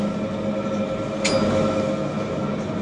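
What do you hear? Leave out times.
Manx Electric Railway electric tramcar running, heard from inside its wooden front cab: a steady hum from the traction motors and wheels on the rails.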